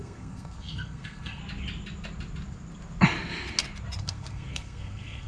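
Small metal clicks and scrapes of a hand tool prying at a diesel fuel injection pump, with one sharp clack about three seconds in and a few lighter clicks after it.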